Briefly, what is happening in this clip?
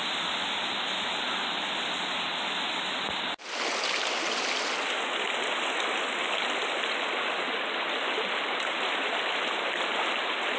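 Shallow river running over rocks, a steady rush of water.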